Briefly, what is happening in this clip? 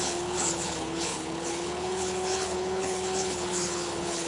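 Bluebird SG13GT stump grinder's 13 hp petrol engine running at full throttle under load, its pitch sagging and recovering a little as the cutting wheel bites into the stump. Over it comes a steady gritty hiss and patter of wood chips and soil thrown from the cutter.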